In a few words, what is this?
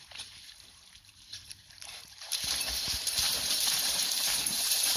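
dog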